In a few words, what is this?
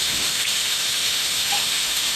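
frying fish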